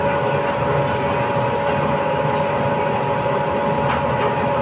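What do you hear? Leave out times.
Steady background hum of a running machine, with a constant faint whine that neither rises nor falls.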